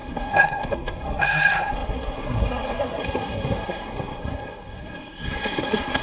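Mountain bike descending a dirt trail: two short, high brake squeals about a second apart, over the rumble of tyres on dirt. Near the end the noise grows louder and rougher as the bike rolls through a shallow, rocky creek crossing.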